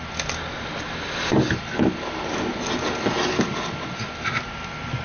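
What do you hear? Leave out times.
Mechanical clicks and clacks from a Canon TX 35 mm film SLR body being handled.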